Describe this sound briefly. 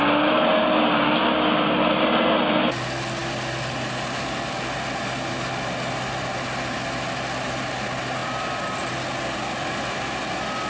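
Heavy machinery engines running: first a louder engine sound whose pitch wavers a little.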